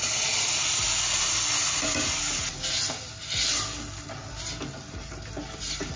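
Grated fresh tomatoes hitting a pot of hot butter-and-flour roux: a loud, steady sizzle for about three seconds, then a wooden spoon stirring through the sizzling mixture in repeated strokes as the sizzle eases.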